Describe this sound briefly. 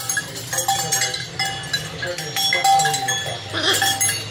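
Macaw playing with a hanging cage toy: rapid irregular clicks and clinks of hard plastic beads and metal chain knocking together, some with a short metallic ring.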